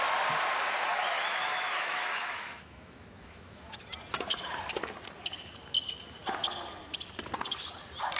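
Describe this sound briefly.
Tennis ball struck by racquets and bouncing on a hard court during a rally, a string of sharp pops.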